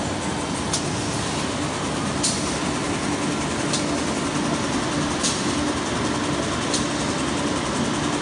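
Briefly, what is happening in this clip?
Automatic toilet-paper packaging machine running: a steady hum of motors and conveyors.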